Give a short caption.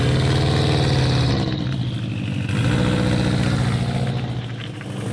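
2004 Subaru WRX's turbocharged flat-four engine with STI upgrades and an aftermarket exhaust, heard at the tailpipe. It idles steadily.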